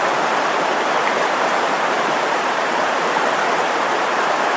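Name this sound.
river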